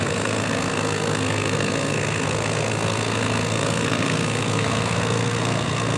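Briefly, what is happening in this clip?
Vintage Allis-Chalmers tractor engine running steadily under load as the tractor drags a weight-transfer sled, holding an even pitch throughout.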